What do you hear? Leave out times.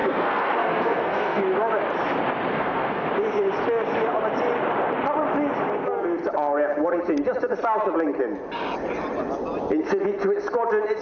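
BAE Hawk T1 jets, each with a single Adour turbofan, flying past in formation.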